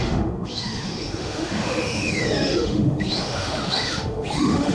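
Electric motor of a radio-controlled truck whining in bursts, its pitch rising and falling as the throttle is worked, with brief drop-outs when the throttle is let off.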